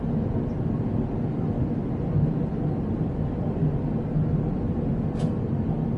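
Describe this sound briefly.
Airliner cabin noise at cruise, beside the wing's turbofan engine: a steady low rush of engine and airflow with a faint steady hum. A few faint ticks come through it.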